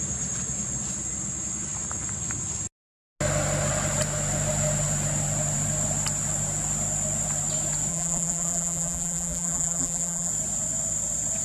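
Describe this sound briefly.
Steady outdoor background of a low engine hum under a constant high-pitched whine.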